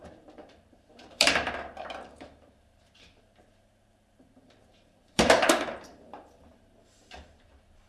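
Table football (foosball) play: two loud knocks of the ball being struck and slamming against the table, about four seconds apart, each ringing briefly through the table, with faint clicks of the ball and rods between.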